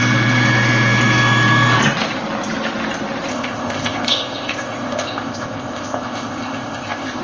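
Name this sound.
CNC mill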